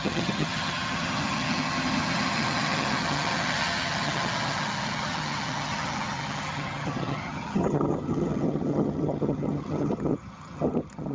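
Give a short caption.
Bentley Continental GTC's W12 engine running under throttle as the all-wheel-drive car slides through snow.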